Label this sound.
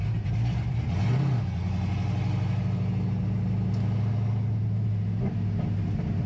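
car engine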